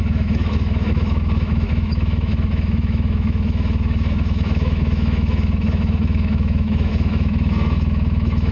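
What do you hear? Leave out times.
Polaris RZR 800 side-by-side's twin-cylinder engine running steadily as the machine drives along a rough dirt trail, heard from inside the cab.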